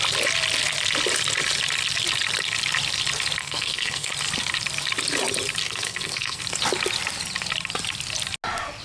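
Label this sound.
frying fish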